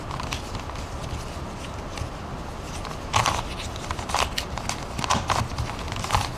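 Plastic Fisher cube, a shape-mod 3x3 puzzle, being twisted by hand: about four short, sharp clacks of its layers turning in the second half, the loudest a little past the middle.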